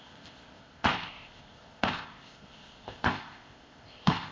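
Beach tennis paddles hitting the ball back and forth in a rally: four sharp hits about a second apart.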